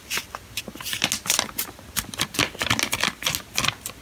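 A square sheet of origami paper being folded corner to corner into a triangle and lined up in the hands, crinkling and crackling in a quick, irregular run of short sharp sounds.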